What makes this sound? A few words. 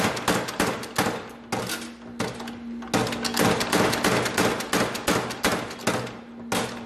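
power hammer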